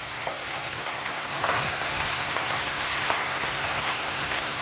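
Marinated chicken pieces frying in hot oil in a pan: a steady sizzle with small crackling pops.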